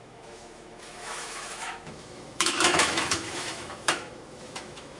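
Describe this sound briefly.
Metal baking trays sliding over a wire oven rack.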